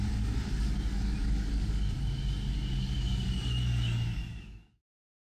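A motor vehicle passing on the road close by, its engine running with a low rumble and a faint whine that grows stronger near the end. The sound cuts off abruptly about four and a half seconds in.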